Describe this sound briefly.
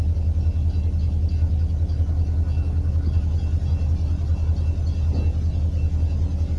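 Steady low rumble of an idling diesel engine, a few deep tones held unchanged throughout, from the stopped freight train's locomotive out of view.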